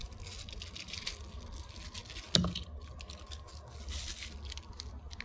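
Clear plastic and bubble-wrap packaging crinkling and crackling in the hands as a small part is unwrapped, with one sharp click about two and a half seconds in.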